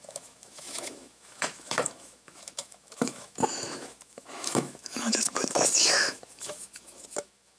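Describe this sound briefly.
Handling noises from a cardboard ring binder and paper on a table: scattered taps and knocks with a few short rustling scrapes.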